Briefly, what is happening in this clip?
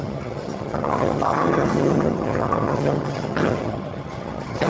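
Bowling alley din: pins crashing and balls rolling on the surrounding lanes.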